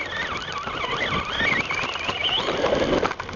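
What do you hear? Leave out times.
Traxxas Stampede VXL's brushless electric motor whining, its pitch rising and falling with the throttle, over the noise of the tyres churning through snow, heard from a camera riding on the truck.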